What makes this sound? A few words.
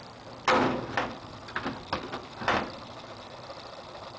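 door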